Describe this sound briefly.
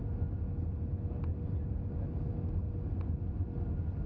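Airbus A319 cabin noise from a window seat over the wing during the descent to land: a steady rumble of jet engines and rushing air with a steady hum held through it.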